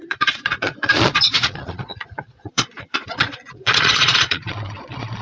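A metal AKM magazine body being handled on a wooden workbench and pushed against a steel bench vise: a run of short clicks and knocks, with a louder scrape about three and a half seconds in.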